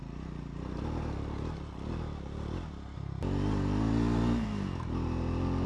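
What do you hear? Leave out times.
Triumph Scrambler 400 X's single-cylinder engine under way on a rough dirt trail.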